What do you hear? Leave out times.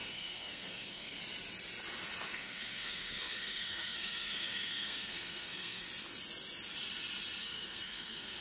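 Steam hissing steadily from vents on top of the boiler of Dixiana, a Shay geared steam locomotive standing in steam.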